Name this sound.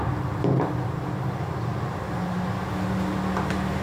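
traffic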